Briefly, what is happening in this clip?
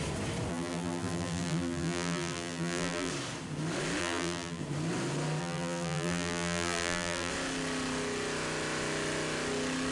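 Small-block Chevrolet 383 stroker V8 with a tunnel ram intake and dual carburetors running on an engine dyno. It is revved briefly a few times.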